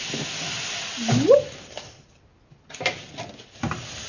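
Polystyrene foam shipping box sliding out of its cardboard sleeve with a steady scraping hiss and a short rising squeak. After a sudden break, a few light knocks come as the foam box is handled on the table.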